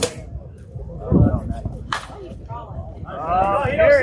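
Softball bat striking a pitched ball: one sharp crack about two seconds in, with players' voices before it and shouting near the end.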